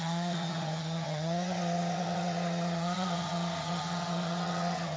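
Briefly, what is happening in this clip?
STIHL MS 251 two-stroke chainsaw revving up and running at high revs as it cuts into the base of a tree trunk.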